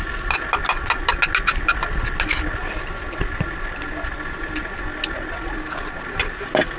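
Metal fork and spoon clicking and scraping against dishes in a quick run of clicks as spaghetti is scooped, followed by quieter eating with a few faint clicks, and a short louder sound falling in pitch near the end. A steady low hum runs underneath.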